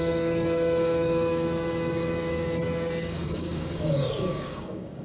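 Haas MiniMill2 CNC spindle driving a half-inch three-flute end mill through a finish pass on aluminum, a steady whine. About four seconds in the spindle winds down and the whine falls away in pitch as the cut ends.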